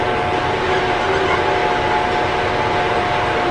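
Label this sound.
elevator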